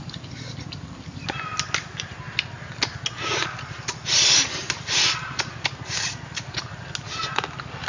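Close-up eating sounds: teeth biting and chewing grilled chicken legs, with wet smacking and sucking noises, loudest about halfway through. Birds chirp a few times in the background.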